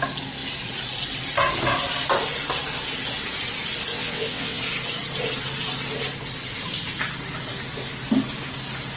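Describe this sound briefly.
Kitchen faucet running in a steady stream as vegetables are rinsed under it.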